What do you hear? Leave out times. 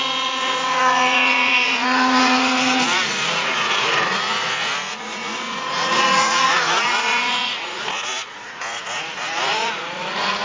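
Small two-stroke engines of several petrol RC Baja buggies racing, each revving up and down so that their pitches rise, fall and overlap.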